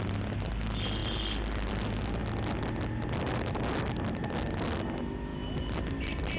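Yamaha 100 cc motorcycle engine running steadily while riding, with wind on the microphone. A few short high beeps sound near the start, about a second in, and near the end.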